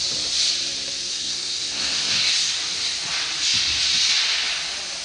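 A steady high hiss that starts abruptly about a third of half a second in and swells and eases a few times.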